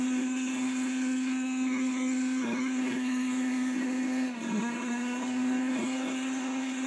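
Car engine held at high revs in a tyre-smoking burnout, a steady high drone with the wheels spinning on the pavement. The revs drop briefly about four and a half seconds in and climb straight back.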